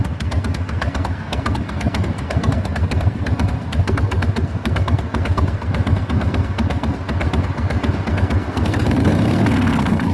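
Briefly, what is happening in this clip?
1995 Harley-Davidson Low Rider's carbureted 1340 cc Evolution V-twin idling through its stock exhaust.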